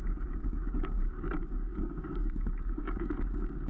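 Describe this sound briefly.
Mountain bike descending a rough dirt trail, heard from an onboard camera: a steady low rumble of tyres and rushing air with frequent sharp knocks and rattles as the bike hits bumps.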